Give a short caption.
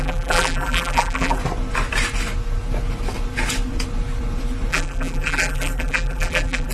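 Cardboard earbud packaging being handled and opened by hand: scattered scrapes, clicks and rustles as the box is worked open and the inner box pulled out.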